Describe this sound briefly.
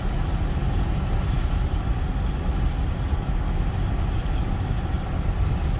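Steady engine and road noise heard inside a car cruising on the highway, an even low rumble with no change in pitch.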